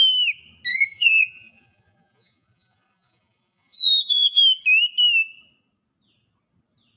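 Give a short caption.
Oriental magpie-robin (kacer) singing.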